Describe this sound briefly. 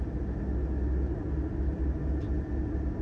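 A passenger ferry's engines droning steadily under way, a deep rumble with a steady hum above it, mixed with the rush of water churned up in the wake.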